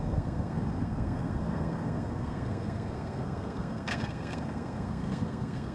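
Steady low rumble of wind on the microphone, with a short splash about four seconds in as the needlefish lure is worked through the water surface.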